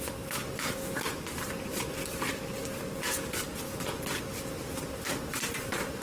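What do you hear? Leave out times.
A deck of tarot cards being shuffled by hand, overhand style.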